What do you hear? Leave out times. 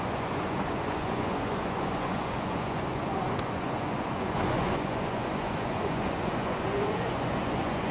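Heavy downpour: a steady, even hiss of rain falling on roofs and a wet street.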